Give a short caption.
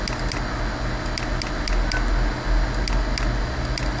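Computer mouse clicking, about sixteen short sharp clicks at an irregular pace, some in quick runs, over a steady low hum.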